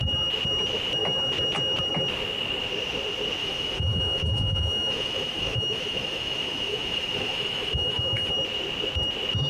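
A faint, steady high-pitched whining tone on a video-call audio line, which one participant puts down to a bad ground in someone's headphones or microphone.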